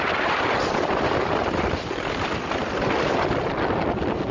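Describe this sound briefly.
Gusting wind buffeting the phone microphone over the rush of a bass boat running across choppy, white-capped water, its outboard motor under way. The noise swells and dips in gusts.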